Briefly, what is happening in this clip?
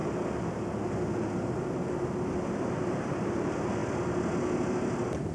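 Tour boat's engine running with a steady drone, mixed with rushing wind and water noise.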